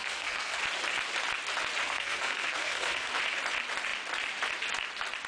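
An audience of schoolchildren applauding: dense, steady clapping that keeps up throughout.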